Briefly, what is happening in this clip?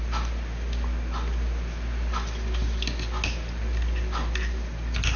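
Scattered light clicks and taps of hands handling a plastic RC car chassis and threading wire through it.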